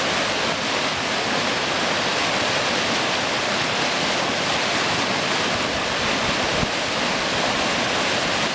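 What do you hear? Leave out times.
Floodwater gushing out of a spillway outlet into a churning, foaming pool: a loud, steady rush of water from a flow swollen by heavy rain.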